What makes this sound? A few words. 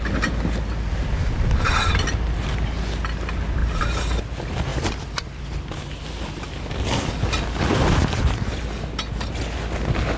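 wind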